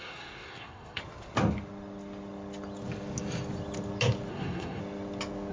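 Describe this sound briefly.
A few sharp clicks and knocks of metal being handled.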